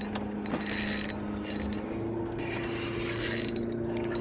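Spinning reel being cranked to bring in a hooked fish, its gears whirring and ticking, with two short hissing bursts. A steady low hum runs alongside and changes pitch about two seconds in.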